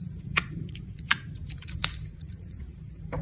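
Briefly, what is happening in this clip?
Containers, utensils and packaging being handled while ingredients are mixed into slime.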